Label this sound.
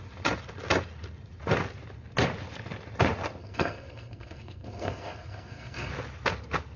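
compost pile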